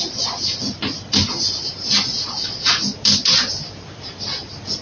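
Chalk writing on a blackboard: faint scratching strokes with two sharper taps of the chalk, about one and a half seconds in and a little after three seconds.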